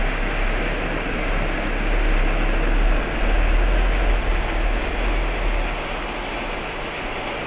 Valparaíso, Chile - Hapag-Lloyd ship, Valparaíso coast
1 December, 12:35